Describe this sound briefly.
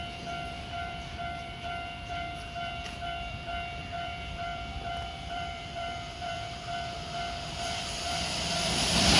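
Japanese level-crossing warning bell ringing steadily.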